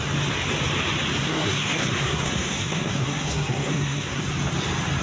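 Steady outdoor background noise: a constant low rumble with a broad hiss over it, unchanging throughout.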